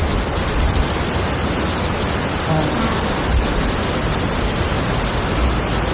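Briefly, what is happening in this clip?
Insects chirring steadily in a continuous high-pitched trill, crickets by the sound of it, over a faint, uneven low rumble.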